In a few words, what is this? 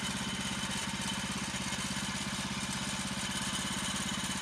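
sawmill engine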